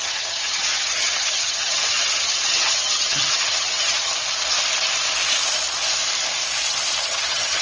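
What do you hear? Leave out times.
Pieces of beef lung frying in hot vegetable oil in a pan.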